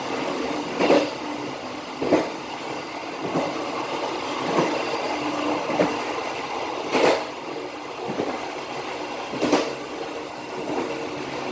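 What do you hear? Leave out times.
Passenger train running at speed along the track: a steady rumble of wheels on rail.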